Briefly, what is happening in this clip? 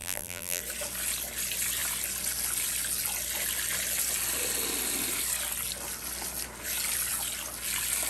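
Kitchen faucet running hard into a sink, filling it with soapy water.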